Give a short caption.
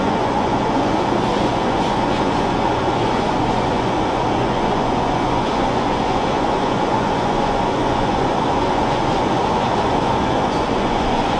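Milking parlor machinery running: a steady, unbroken hiss and hum from the milking units and their vacuum lines.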